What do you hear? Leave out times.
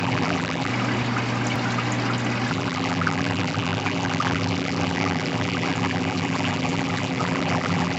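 Reef aquarium water circulating and trickling.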